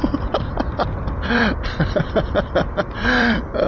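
A man laughing in short bursts while riding fast, over a steady low rumble of wind and road noise on the microphone.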